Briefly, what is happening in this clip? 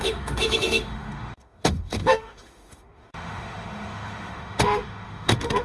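A rapid string of different cars' horns, one car after another with abrupt cuts between them.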